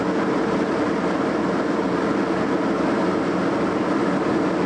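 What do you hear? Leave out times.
Vintage bomber's piston engines running loud and steady at high power through the takeoff roll and climb, heard from inside the fuselage at the open waist gun window.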